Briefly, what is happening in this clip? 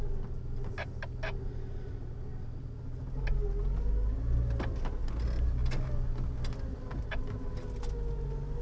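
Jeep Wrangler TJ crawling slowly over a rough off-road trail: a steady low engine rumble with scattered knocks and rattles and a faint squeak that wavers up and down in pitch.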